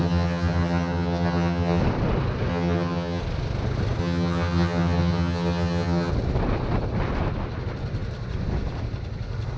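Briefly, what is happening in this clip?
ATV engine running steadily under way.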